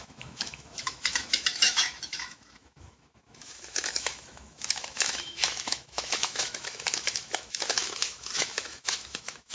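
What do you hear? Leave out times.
A spatula scraping and tapping against a stainless steel bowl as melted chocolate is stirred, with a plastic bag crinkling.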